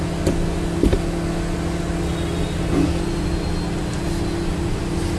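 LG convection microwave oven running its steam-clean cycle, heating a bowl of lemon water: a steady hum, with a couple of soft knocks about a half and one seconds in.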